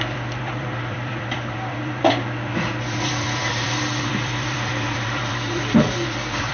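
Kitchen room tone: a steady low hum with a few short knocks and clatters, the loudest about five and a half seconds in.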